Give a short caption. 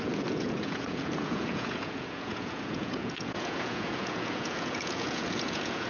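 Winter coastal-storm ambience.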